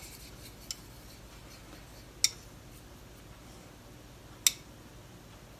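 Two sharp clicks about two seconds apart, with a fainter one earlier: small hard painting things, such as a brush handle and paint pots, knocking together while paint is mixed.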